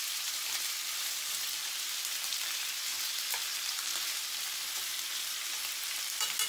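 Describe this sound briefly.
Pork feet and sliced onions sizzling as they fry in a pan, stirred with chopsticks.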